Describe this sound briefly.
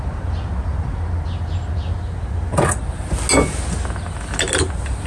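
Scattered sharp clinks and taps of a metal fork against a glass preserve jar and a china plate as pieces of preserved fruit are lifted out.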